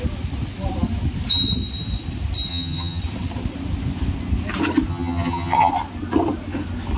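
A bell-like ring sounds twice, about a second apart, over a low steady rumble. Then come a few sharp knocks and clicks as a clear plastic jar and a metal snake hook are handled on paving stones.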